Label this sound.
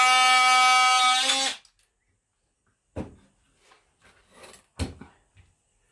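oscillating multi-tool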